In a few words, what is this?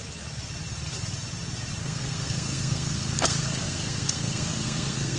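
vehicle engine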